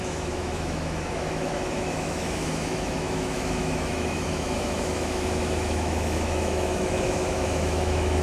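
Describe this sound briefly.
Steady low mechanical drone of vehicles in a city street.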